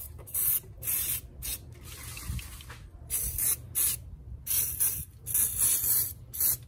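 Tire shine dressing sprayed onto engine-bay plastics in a dozen or so short hissing bursts, a few held a little longer.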